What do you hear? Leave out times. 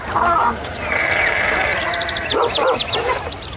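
Farmyard animal sounds.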